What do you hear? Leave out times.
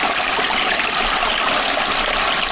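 Steady rushing of running water, like a stream or brook, unchanging throughout, with faint steady tones underneath.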